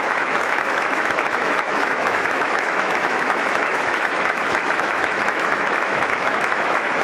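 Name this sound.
applause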